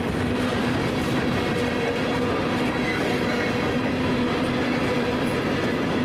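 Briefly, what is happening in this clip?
Freight train of covered hoppers and tank cars rolling steadily past at speed, its wheels running over the rails in a continuous rumble.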